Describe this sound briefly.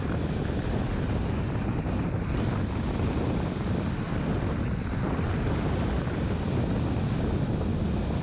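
Wind buffeting a body-mounted action camera's microphone while skiing downhill, a steady loud rush mixed with skis running over packed snow.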